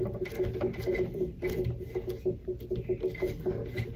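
Hands pressing and patting a slab of Model Magic clay flat on a wooden tabletop: faint, irregular soft taps and pats.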